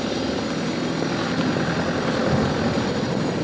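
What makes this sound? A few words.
vehicle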